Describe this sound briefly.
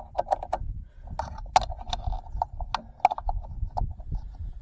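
Handling noise from an Edgun Leshiy 2 PCP air rifle with an action camera mounted on it as it is carried: scattered clicks and knocks over a low rumble. A few loud sharp cracks follow.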